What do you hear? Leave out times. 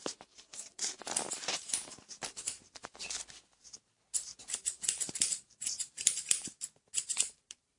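Straight steel grooming shears snipping through a dog's leg hair in runs of quick cuts with short pauses between.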